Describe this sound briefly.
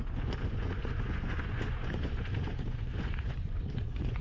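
Wind rumbling steadily on the microphone of a camera riding along on a bicycle, with the tyres crackling over a loose gravel track.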